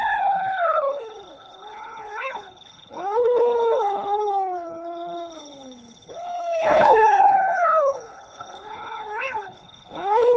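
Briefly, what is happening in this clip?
A dog howling.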